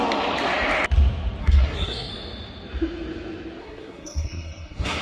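Basketball bouncing on a gym court, several dull thuds, over a hall's background din with a few high squeaks in the middle.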